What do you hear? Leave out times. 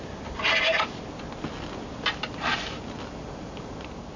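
A metal fork scraping and clinking against a plate a few times while eating.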